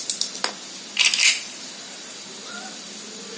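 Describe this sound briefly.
Metal airgun revolver shells clicking and tapping as they are pushed one by one into a speed loader: a string of short, sharp clicks at uneven intervals.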